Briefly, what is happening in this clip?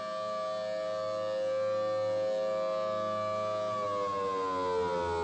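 Federal Signal Thunderbolt 1003 rotating outdoor warning siren sounding a steady chord of several tones, the level swelling and dipping as the horn turns.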